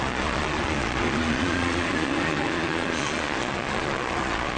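Steady street traffic rumble, with a vehicle's engine note rising and then falling in the middle.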